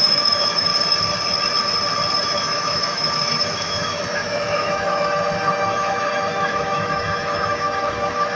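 Manual metal lathe running while its cutting tool turns the face of a large aluminum pulley blank, giving a steady whine of several held tones over the machine's running noise. The pitch mix shifts slightly about halfway through.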